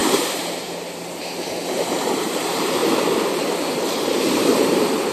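Small waves washing up over a sandy beach: a soft, continuous rushing of shallow water that swells and eases.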